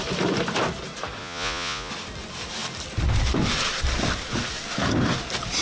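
A man blowing his nose hard into a paper towel, two or three loud blows in the second half. Before that, faint rustling as the paper towel is pulled off the roll.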